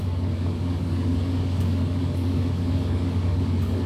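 A steady low hum with a faint steady higher drone over it, even throughout, like the continuous running of a room appliance's motor.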